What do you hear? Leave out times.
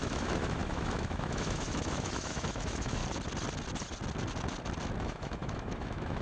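Heavy wind buffeting on an outside-mounted camera microphone, over a BMW F10 535i's turbocharged straight-six and tyres running hard through an autocross lap.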